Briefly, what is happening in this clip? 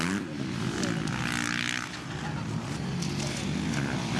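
Motocross motorcycles racing on a dirt track, several engines overlapping, their pitch rising and falling again and again as the riders open and close the throttle and shift through the gears.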